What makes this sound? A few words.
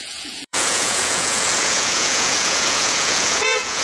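rain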